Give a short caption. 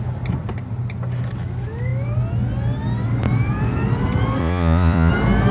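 Artificial engine sound added to a BMW i3 electric car while it accelerates.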